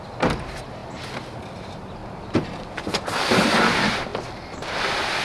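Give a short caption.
Plywood drawer box being test-fitted into a carpeted pickup bed: a few sharp wooden knocks as it is set down and bumped, and a rushing scrape in between as it slides over the bed-rug liner.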